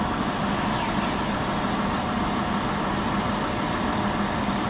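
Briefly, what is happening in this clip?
A heavy diesel truck engine running steadily with a constant low hum, most likely the concrete boom pump truck's engine left running while the pump waits for concrete.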